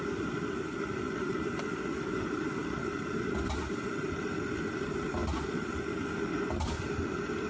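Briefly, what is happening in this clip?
Horizontal single-cylinder Fairbanks Morse stationary engine being started.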